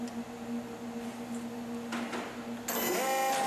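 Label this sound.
actuator motor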